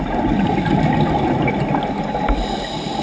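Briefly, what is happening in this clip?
Underwater sound from a camera in its housing: a steady low rush of water.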